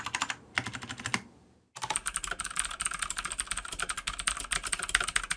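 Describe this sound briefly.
Fast typing on tactile clicky mechanical keyboard switches.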